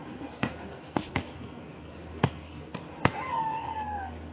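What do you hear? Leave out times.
Volleyball being struck and bouncing on a hard outdoor court.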